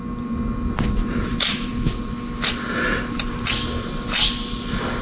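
Aerosol can of PB Blaster penetrant spraying in short hissing bursts, about one a second, onto a freshly welded, still-hot nut on a broken exhaust bolt in an aluminium cylinder head, with a sharp click about a second in and faint crackling between the bursts. The spray is being used to cool the weld so that the bolt can be pulled out.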